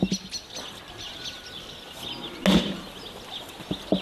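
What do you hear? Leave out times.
Axe splitting firewood on a wooden chopping stump.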